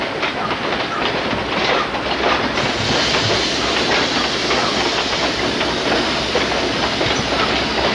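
A passenger train hauled by two EMD G12 diesel locomotives running by, a low engine rumble under the clickety-clack of wheels over rail joints. A steady hiss joins in about three seconds in and drops away near the end.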